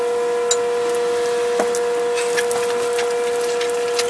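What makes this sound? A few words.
hose spray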